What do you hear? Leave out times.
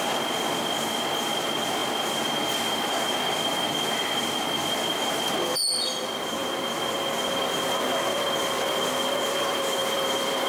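Industrial washer extractor running: a steady mechanical noise with a high-pitched whine throughout.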